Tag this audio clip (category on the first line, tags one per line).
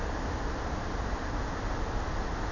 Soundscapes > Nature
natural-soundscape
field-recording
soundscape
meadow
raspberry-pi
alice-holt-forest